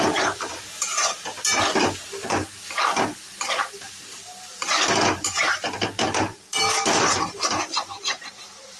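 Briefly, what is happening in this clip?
Spatula scraping and knocking against a metal kadai in quick, irregular strokes as a potato and pointed-gourd curry is stirred and fried.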